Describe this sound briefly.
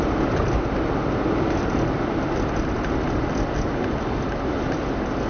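Road and engine noise inside a Jeep's cabin while driving, easing off as the vehicle slows to a stop at a traffic light.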